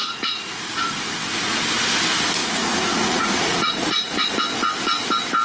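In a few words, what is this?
hammer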